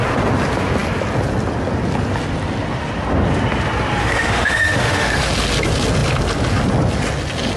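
A vehicle engine and road noise from traffic passing on the street, with wind buffeting the microphone. A brief high squeal comes about halfway through.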